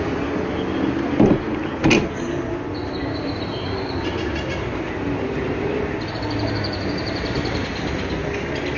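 Two sharp knocks less than a second apart, about a second in, over steady low background noise inside a car's cabin.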